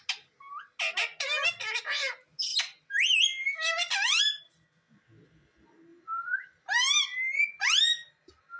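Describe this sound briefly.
Rose-ringed parakeets calling.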